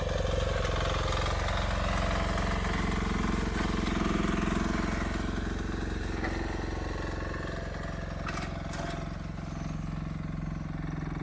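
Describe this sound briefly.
1-ton TE10B mini excavator's small engine running steadily while the hydraulic boom and arm are worked, its note rising and falling with the load.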